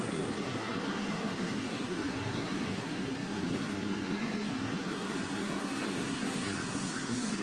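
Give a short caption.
Double-stack intermodal container cars of a freight train rolling past, a steady rumble of steel wheels on the rails.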